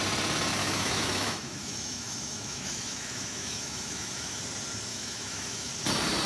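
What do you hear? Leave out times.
Pneumatic jackhammer (air breaker) fed by a compressor hose, hammering continuously into a reinforced-concrete floor slab.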